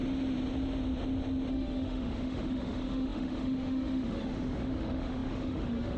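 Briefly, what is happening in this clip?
Jet ski engine running at a steady throttle, a constant hum, with wind noise on the microphone.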